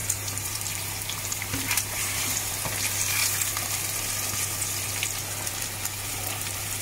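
Eggs frying in oil in a pan: a faint, steady sizzle with small crackles.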